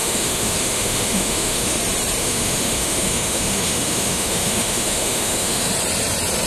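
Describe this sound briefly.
Waterfall.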